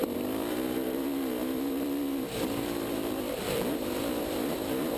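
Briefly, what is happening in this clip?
Dirt bike engine heard close up from the bike as it rides a rough dirt trail, its pitch rising and falling again and again with the throttle.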